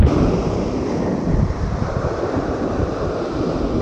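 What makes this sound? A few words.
ocean waves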